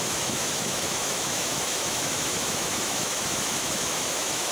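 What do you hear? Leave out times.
Rushing water, a steady, unbroken rush from a waterfall or fast mountain stream.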